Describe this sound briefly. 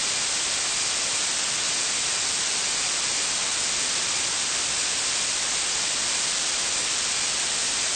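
Loud, steady static hiss, brightest in the treble and unchanging throughout.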